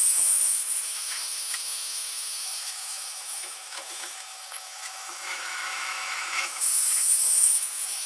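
Mini metal mill drilling a through hole in a brass bar: a steady hiss with a thin, steady whine under it, louder at the start and again about six and a half seconds in, and cutting off abruptly near the end.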